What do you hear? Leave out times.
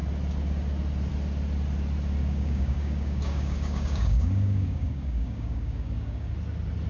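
Nissan GT-R's twin-turbo V6 idling steadily.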